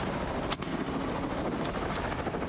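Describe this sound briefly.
Helicopter rotor and engine running steadily with a heavy rush of wind, heard from the open cabin.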